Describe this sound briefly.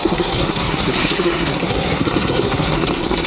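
Homemade engine-driven circular saw bench ripping a teak log lengthwise.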